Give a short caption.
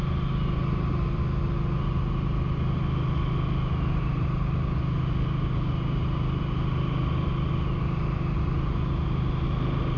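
Suzuki Boulevard M50's V-twin engine running steadily at riding speed.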